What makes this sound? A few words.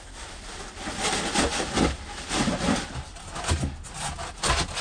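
shop vacuum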